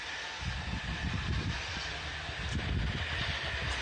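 Approaching train led by a 422-class diesel-electric locomotive, a low uneven rumble that grows louder about half a second in, mixed with wind buffeting the microphone.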